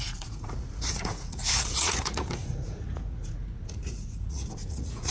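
Paper rustling as the pages of a bound technical manual are turned and a fold-out sheet is opened, with crisp rustles about two seconds in and again near the end.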